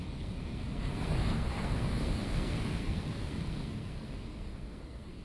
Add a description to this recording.
Sound of the waves, Binaural recordings, Sony PCM D100+ Soundman OKM II